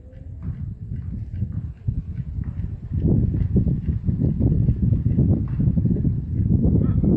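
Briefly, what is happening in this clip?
Animal growling in a dog-and-cat standoff.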